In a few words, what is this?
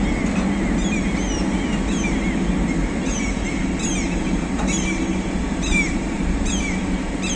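train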